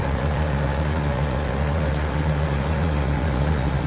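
Hitachi Zaxis 210F-5G excavator's diesel engine idling steadily.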